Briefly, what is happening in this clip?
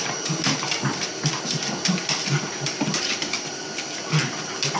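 Two small dogs playing on a hardwood floor: a rapid, irregular patter of claws clicking and skittering on the boards, with soft thumps of paws.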